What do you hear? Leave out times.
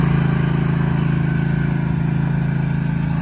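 Simplicity Broadmoor riding lawn mower's engine running steadily as the mower is driven.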